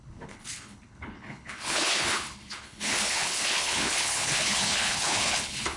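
Steady hissing noise. A short stretch comes about two seconds in, then a longer, louder, even stretch runs from about three seconds until near the end.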